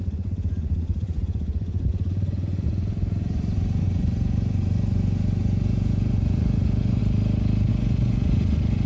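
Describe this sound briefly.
Quad bike (ATV) engine running as the quad drives slowly toward the listener, growing louder as it comes closer.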